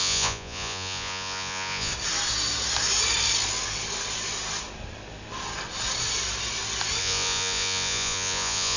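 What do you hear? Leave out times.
Electric motor of a small RC drift car whining as it drives and drifts across a smooth floor.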